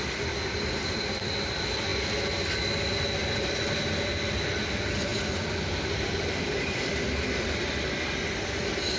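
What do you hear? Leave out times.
Vy Stadler FLIRT electric multiple unit pulling away along the platform. There is a high, steady wheel squeal over the running rumble, and a lower whine that rises slowly as it gathers speed.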